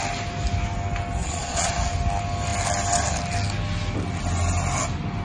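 Electric hair clippers fitted with a number 1.5 guard comb buzzing steadily while cutting up the back of the neck, with a few short scraping passes as the blade moves through the hair.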